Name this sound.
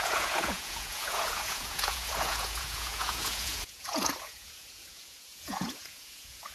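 water splashing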